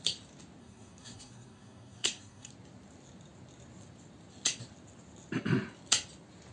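Hand pruning shears snipping small side twigs off a blue spruce cutting: about half a dozen sharp snips a second or two apart, with a brief rustle of the twigs around the fifth and sixth.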